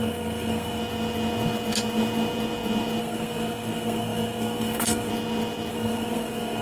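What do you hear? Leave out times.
Steady electric hum of the small motor on a lure-drying turner, running at a constant pitch.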